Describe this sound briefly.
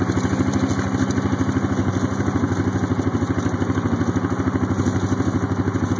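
Small engine of a Suzuki 50 cc youth quad ATV running steadily at low speed, with a fast, even pulse.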